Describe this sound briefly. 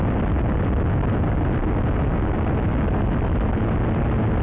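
Snowmobile running at a steady trail speed: a loud, constant engine drone under a heavy rushing noise.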